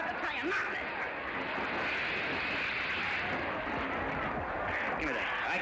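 Fire hose spraying a jet of water, a steady hiss, with a hubbub of voices over it.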